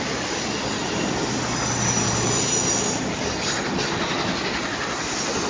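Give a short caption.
Passenger train passing close by.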